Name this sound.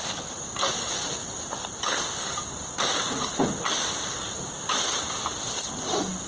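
hoe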